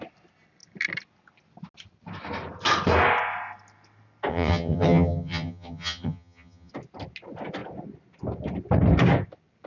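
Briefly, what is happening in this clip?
Kittens scampering and playing in a towel-lined pen, making a run of scattered knocks and clicks.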